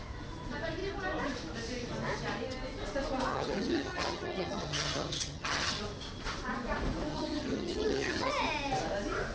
Lille-Centre, Lille, Frankrijk - Interieur of 'Paul'
After a long day of walking I ended up in a bakery for a 'chausson au pomme' and a coffee. ’Paul’ is an international chain of bakery restaurants established in 1889 in the city of Croix, near Lille, in Northern France.
Lille, France